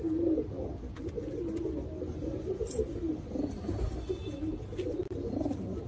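Domestic pigeon cooing: low, warbling coos, one after another.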